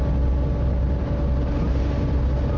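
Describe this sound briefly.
Volvo B7TL double-decker bus's engine cooling fan whining steadily (the 'hoover' noise), over engine and road rumble heard from inside the bus.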